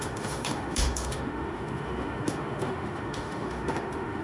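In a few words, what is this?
knife cutting packaging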